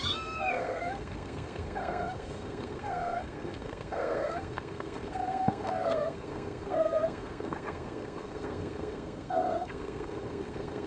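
Siamese kittens mewing as they crowd in to nurse from their mother: a series of short, high-pitched mews about one a second, dying away near the end.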